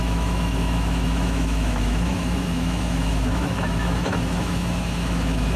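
Excavator's diesel engine running at a steady low hum, with a few light knocks about two to four seconds in.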